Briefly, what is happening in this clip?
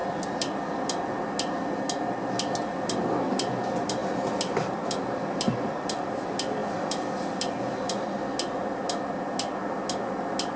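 Prototype Z700U trigger-tube neon clock ticking.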